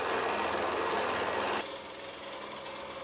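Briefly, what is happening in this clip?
Wood lathe running while a turning chisel cuts into the spinning wood, a loud continuous rasping scrape of shavings being taken off.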